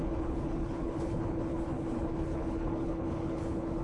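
Steady engine and road noise inside the cab of a semi-truck under way, with one constant hum.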